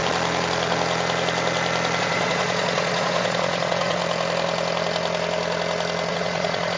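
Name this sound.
backhoe engine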